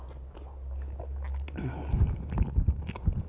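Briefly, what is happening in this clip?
Close-miked eating: a person biting and chewing food, with many short sharp mouth clicks throughout and a few louder bites.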